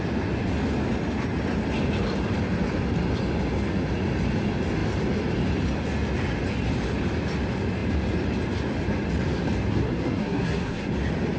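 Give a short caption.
Railway tank cars of a freight train rolling past: a steady rumble of steel wheels on the rails.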